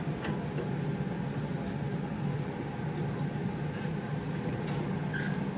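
A steady low machine hum over the general noise of an outdoor food stall, with a few faint light clicks at the grill.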